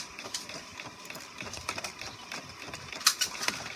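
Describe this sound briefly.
HP Officejet 4500 inkjet all-in-one printer running a print job: small motors whir in short runs, with many clicks and clunks from the carriage and paper feed.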